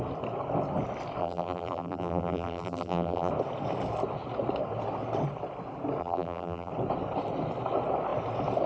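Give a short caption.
Water rushing and splashing along the hull of a Stealth 475 fishing surfski paddled at speed, with paddle-stroke splashes and spray hitting the boat-mounted camera. The wash is steady and loud throughout.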